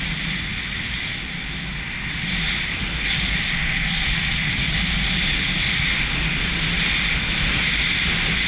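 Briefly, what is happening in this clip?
Wind rushing over an action camera's microphone and skis running over groomed snow on a downhill run.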